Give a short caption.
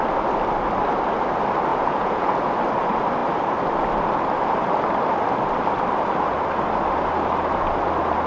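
Shallow river rapids rushing over rocks in a steady, even wash of water.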